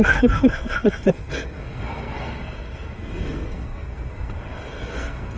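A man laughing in about five short bursts, followed by a low steady rumble of wind on the microphone.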